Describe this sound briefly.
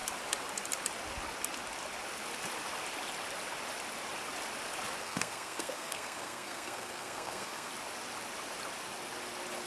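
Small rocky headwater stream flowing steadily, a constant rushing hiss of water over stones.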